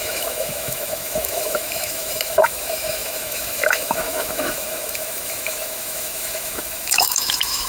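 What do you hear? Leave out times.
Underwater sound picked up by a camera just below the sea surface: muffled sloshing and gurgling water with a steady hum and a few sharp clicks.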